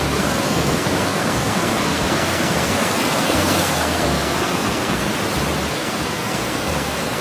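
Steady surf: small waves breaking and washing up a sandy beach, foaming around large round boulders, swelling slightly about halfway through.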